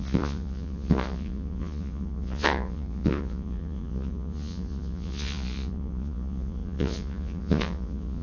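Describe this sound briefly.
Hand tools clinking and knocking against metal engine and car parts.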